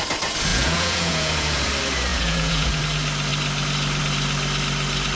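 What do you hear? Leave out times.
2000 VW Eurovan's VR6 engine starting.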